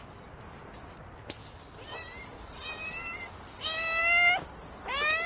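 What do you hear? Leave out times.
Stray cat meowing several times in a row, each meow wavering in pitch.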